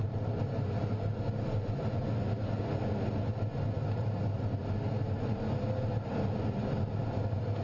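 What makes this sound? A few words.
glider airflow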